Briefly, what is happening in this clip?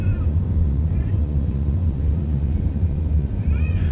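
Jet airliner cabin noise during takeoff and climb.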